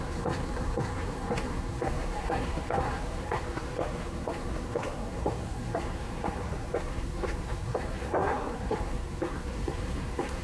Berlin: Vermessungspunkt Friedelstraße / Maybachufer - Klangvermessung Kreuzkölln ::: 25.04.2012 ::: 01:53